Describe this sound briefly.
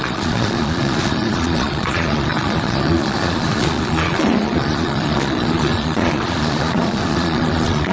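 Semi-automatic film laminating machine running with a steady hum.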